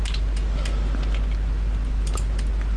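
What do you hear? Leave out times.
Computer mouse buttons and keyboard keys clicked at irregular intervals.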